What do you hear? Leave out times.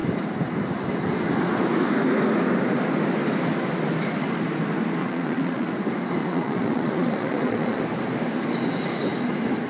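NJ Transit North Jersey Coast Line push-pull train pulling out, made up of Comet V coaches with an ALP-46A electric locomotive pushing at the rear.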